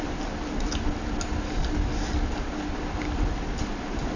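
Eating by hand from a plate: a few faint, irregular small clicks and mouth sounds of chewing, over a steady low hum.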